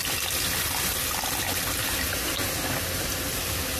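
Beef stock pouring from a carton into a pot of browned beef and potatoes: a steady splashing pour of liquid that tapers off.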